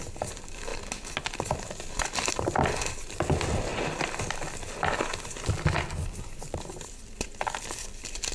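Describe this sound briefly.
Bare hands crushing and crumbling reformed gym chalk bars, the dry chalk crunching and crackling as it breaks into chunks and powder.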